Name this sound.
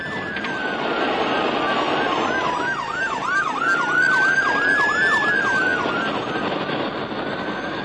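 siren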